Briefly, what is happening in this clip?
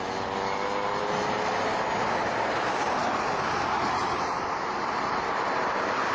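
Fire engine siren on a pumper leaving on an emergency call. A steady noisy rumble comes first.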